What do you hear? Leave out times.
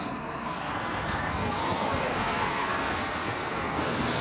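Steady road traffic noise, cars passing on the street.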